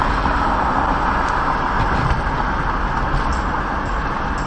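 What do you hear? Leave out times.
Steady road and tyre noise with engine hum inside a moving car's cabin, as heard by a windshield dash cam while a 2011 Ford Edge drives along a town street.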